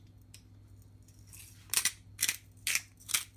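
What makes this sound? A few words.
cutting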